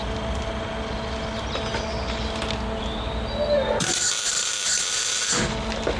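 Electric arc welding on steel tube: one burst of sizzling, crackling arc about three and a half seconds in, lasting about a second and a half. A low steady hum runs under it.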